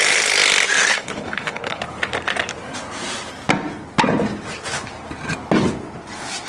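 A power wrench briefly whirring a lug nut off a wheel, followed by several knocks and clunks as the old tyre and steel wheel are worked off the hub.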